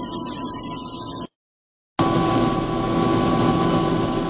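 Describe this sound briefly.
Bell 206 JetRanger's Allison 250 turboshaft engine running with the rotor turning, heard from inside the cabin; its whine rises slowly and steadily in pitch as the engine winds up after start.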